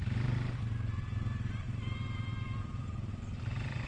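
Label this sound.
ATV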